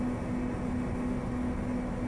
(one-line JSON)
{"title": "Tezno, Maribor, Slovenia - factory ventilation", "date": "2012-06-16 17:10:00", "description": "en exit for a series of ventilation shaft at the side of the factory provided an intense slowly changing drone.", "latitude": "46.53", "longitude": "15.67", "altitude": "275", "timezone": "Europe/Ljubljana"}